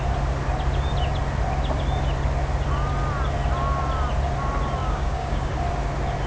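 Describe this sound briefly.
Steady low rumble and hum of a JR Freight EH500 electric locomotive and its container freight train approaching in the distance. Small birds chirp throughout.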